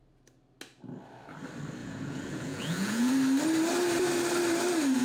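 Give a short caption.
Countertop blender pureeing simmered barbecue sauce. After a few light clicks as the lid goes on.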